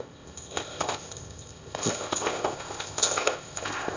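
Tissue paper rustling and crinkling as hands dig through the paper stuffing of a piñata, in irregular crackles that get louder and busier in the second half.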